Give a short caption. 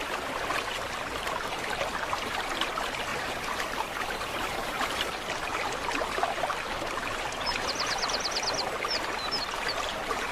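A shallow stream flowing and trickling steadily over stones.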